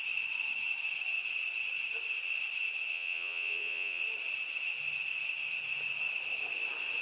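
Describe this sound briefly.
Insects shrilling in a steady, high-pitched drone that holds without a break.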